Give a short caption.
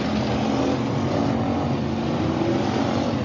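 Several stock race car engines revving up and down in turn as they run laps of a dirt figure-8 track, the pitch repeatedly climbing and dropping.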